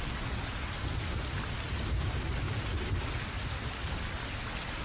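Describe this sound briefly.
Thunderstorm.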